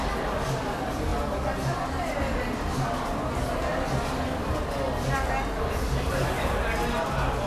Blvd. Juan Alonso de Torres Pte., Valle del Campestre, León, Gto., Mexico - Restaurante japonés Sushi Tai.
Sushi Tai Japanese restaurant.
I made this recording on april 24th, 2022, at 3:51 p.m.
I used a Tascam DR-05X with its built-in microphones and a Tascam WS-11 windshield.
Original Recording:
Type: Stereo
Esta grabación la hice el 24 de abril de 2022 a las 15:51 horas.